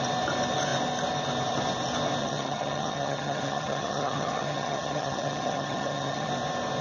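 Steady electrical hum and hiss of workshop room tone, with a couple of faint clicks near the start.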